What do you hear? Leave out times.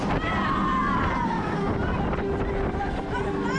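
Suspended roller coaster train running through its turns, heard from the rider's seat: wind rushing over the microphone and a steady low running hum from the train, with riders' shouts and squeals rising and falling throughout.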